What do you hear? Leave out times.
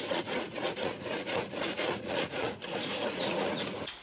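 A long thin wire being pushed and worked back and forth inside a blocked drain pipe, scraping in quick repeated strokes.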